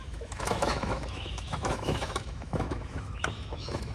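Light rustling and scattered clicks as cat food is set down from a plastic container and stray cats crowd in to eat.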